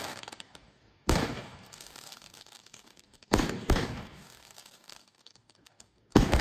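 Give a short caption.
Midnight Sunburn, a World Class 500-gram 12-shot aerial firework cake, firing its shells one after another.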